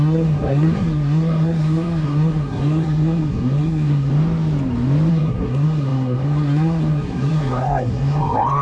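Jet ski engine running steadily, its pitch wavering up and down about one and a half times a second. From about seven and a half seconds in, high tones swoop up, hold and drop, twice.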